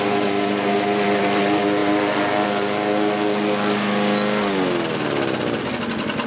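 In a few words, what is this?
lawn mower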